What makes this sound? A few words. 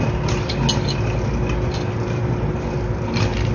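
spinning top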